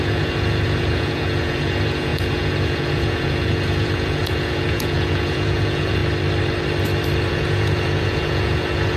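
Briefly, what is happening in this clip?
Aquarium pump humming steadily, with a few faint clicks later on.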